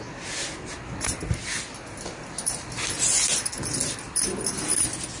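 Tailoring scissors cutting cloth: a few sharp metallic snips, with a longer cut building into one about three and a half seconds in.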